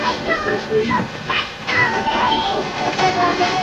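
Several children's voices talking and calling out over one another, with water splashing in a swimming pool.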